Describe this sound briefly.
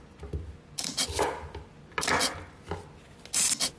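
Kitchen knife cutting through leeks onto a wooden cutting board: a series of separate sharp chops, irregularly spaced.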